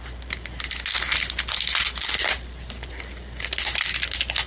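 Crinkling of the plastic wrapper on a 1992-93 Topps basketball card pack as it is handled and opened, in two spells of quick crackling, each a second or more long.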